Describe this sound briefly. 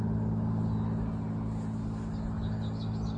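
Twin brushless electric motors with 9-inch propellers on an RC plane, droning steadily in flight.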